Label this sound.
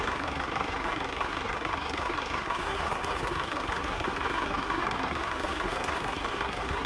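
motor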